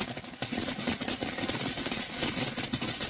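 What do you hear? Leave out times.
GBV-WECO Volcano cone fountain firework.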